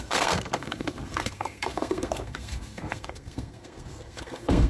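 Clicks, knocks and rustling as a car door is opened and a person climbs out of the car, with one loud thump near the end.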